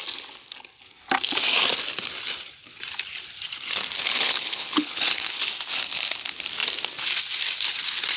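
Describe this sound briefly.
Footsteps crunching through dry leaf litter and dry grass: irregular crackling steps with short pauses between them.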